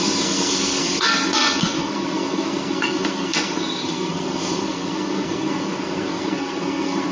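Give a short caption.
A spatula scraping and clanking against a wok as green chili peppers and pork are stir-fried, over the steady hum of an induction cooktop. Soon after liquid is poured in.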